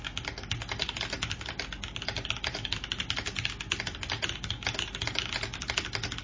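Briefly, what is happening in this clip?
Fast, continuous typing on a polycarbonate TGR Alice mechanical keyboard at about 116 words a minute. It has lubed C3 Tangerine linear switches with 60 g springs on a copper plate, GMK keycaps, and a Holy Panda spacebar.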